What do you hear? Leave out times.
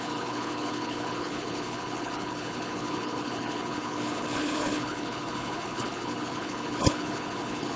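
Milling machine spindle running with a long center drill being fed into a metal part, a steady hum with a few short high squeaks and ticks as it cuts.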